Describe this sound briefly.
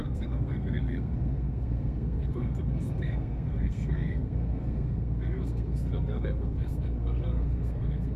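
Truck cab interior while cruising on a highway: the diesel engine and tyres give a steady low drone.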